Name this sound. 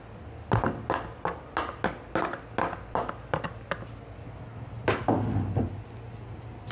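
stirring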